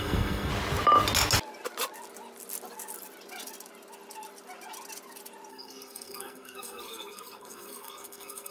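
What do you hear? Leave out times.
Small hand chisel cutting and scraping into a hardwood carving: a quick, uneven run of short sharp clicks and scrapes, some with a faint ring.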